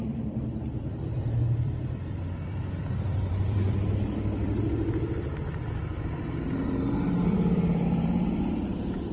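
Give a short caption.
A procession of Ford Mustangs and Shelbys driving slowly past one after another, their engines running at low speed with some light revving.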